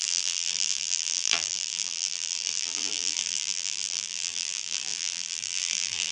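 Masala-coated Indian mackerel (bangude) sizzling steadily in coconut oil in a shallow nonstick pan, the fish fried through. A metal spatula taps the pan once, sharply, about one and a half seconds in.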